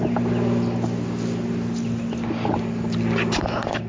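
A steady low mechanical hum, with a few sharp knocks and rustles near the end as a handheld camera is turned around.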